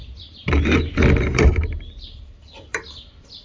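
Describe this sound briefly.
Small birds chirping over and over.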